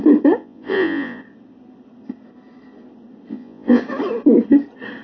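Short wordless vocal sounds: a few quick bursts, a falling 'oh'-like cry about half a second in, then another cluster of vocal sounds near the end, over a faint steady low hum.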